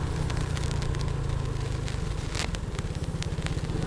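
SYM 150cc New Fighter scooter's single-cylinder engine running at low road speed: a steady low rumble with an even beat. A few light clicks are heard over it.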